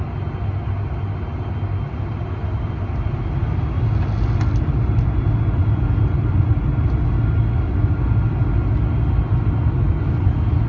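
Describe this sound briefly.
Cabin noise of a Boeing 747-400 taxiing, heard from a window seat over the wing: a steady low rumble from its four turbofan engines at taxi power, with a steady hum.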